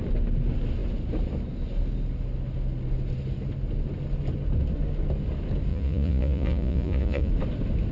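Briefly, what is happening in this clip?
A 4x4's engine running as it drives a rough, rocky dirt trail, heard from inside the cab.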